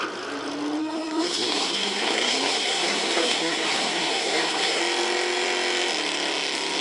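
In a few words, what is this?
car burnout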